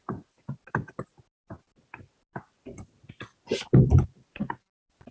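Hard stylus tip tapping and clicking on a tablet's glass screen while handwriting, a few irregular light clicks a second, with one louder thump about four seconds in.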